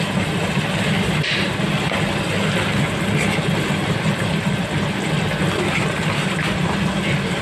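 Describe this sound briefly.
A steady low hum in the room, with a few light knocks or clicks.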